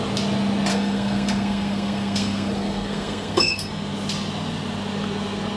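SMW traction elevator car travelling in its shaft, giving a steady hum with a low tone that strengthens just after the start and eases after about three seconds. Faint clicks come through it, with one sharp click about three and a half seconds in.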